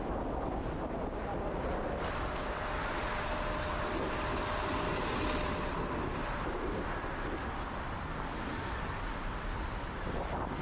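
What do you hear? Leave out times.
Steady city street noise of traffic in a rainstorm, with wind buffeting the microphone in a constant low rumble.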